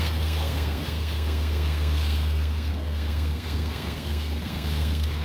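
A motorboat's engine runs with a steady low drone while the boat is under way, with water rushing past and wind noise on the microphone.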